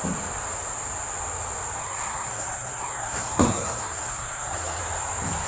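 Steady high-pitched chirring of crickets, with a low steady rumble beneath. A few thumps of footsteps on the old wooden floor break in, the loudest about three and a half seconds in.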